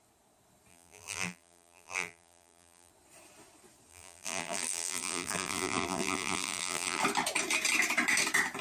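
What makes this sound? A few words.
stirring in cup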